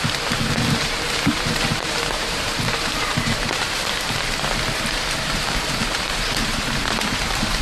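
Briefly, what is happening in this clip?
Steady rain falling.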